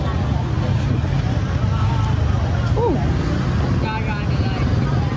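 Steady rumble of street traffic, with voices chattering in the background.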